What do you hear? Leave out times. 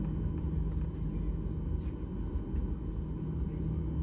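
Cabin noise inside a Boeing 737-800 rolling out on the runway after landing: a steady low rumble from the engines and the wheels.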